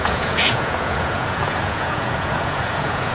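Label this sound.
room tone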